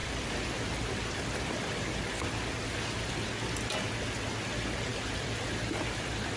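Steady rushing hiss at the crawfish boil pot, with a few light clicks; the sharpest click comes about three and a half seconds in.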